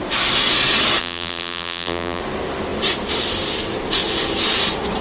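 Aerosol can of spray adhesive hissing as glue is sprayed onto a bellows liner panel: one long spray of nearly two seconds, then shorter bursts a second or so later.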